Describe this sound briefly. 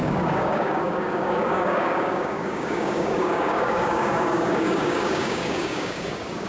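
Jet engine noise from display jets flying a smoke-trailing formation manoeuvre overhead.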